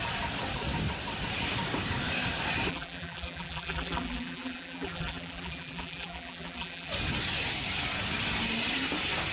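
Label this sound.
steam locomotive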